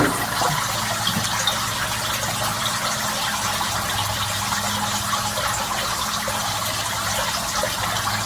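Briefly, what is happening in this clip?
Steady trickle of running water with a faint low hum underneath, and a few scattered sharp clicks.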